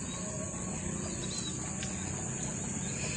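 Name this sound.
munia flock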